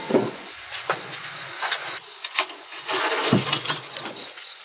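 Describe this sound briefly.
Wood-fired ceramic bowls being picked up and set down on a table: a string of light clinks, knocks and short scrapes of glazed stoneware against stoneware and the tabletop.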